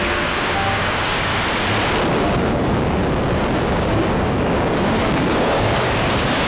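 Loud, steady wind buffeting the microphone of a helmet-mounted camera hanging in flight beneath a UH-60 Black Hawk helicopter, with the helicopter's noise mixed in.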